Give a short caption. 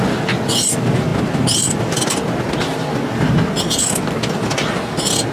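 Scissors snipping in a series of short, irregular cuts through the sewn strip of a car headliner to expose the bow rod, with cloth rustling between the cuts.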